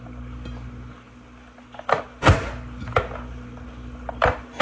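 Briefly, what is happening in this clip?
Manual push-down vegetable chopper dicing onion.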